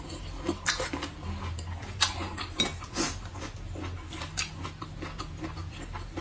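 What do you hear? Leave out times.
Wooden chopsticks clicking and scraping against a ceramic bowl during eating, with several short bursts of noodles being slurped.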